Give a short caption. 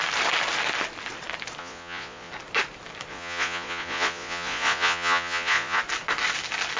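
Clear plastic packaging crinkling and rustling as hands handle a wrapped parcel, in irregular crackles.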